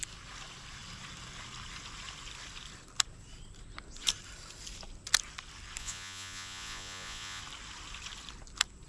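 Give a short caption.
Sharp clicks and taps of a baitcasting rod and reel being handled while casting and retrieving, about ten of them at irregular intervals, over a steady low outdoor rumble.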